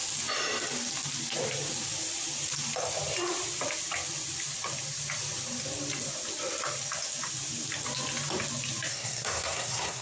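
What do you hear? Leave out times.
Oil sizzling in a nonstick pot while fried chicken koftas are lifted out with a slotted metal spoon, which scrapes and clinks against the pot and the glass bowl again and again.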